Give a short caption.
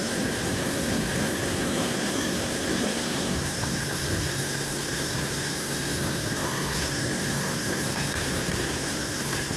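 Tire-retreading machinery and air tools.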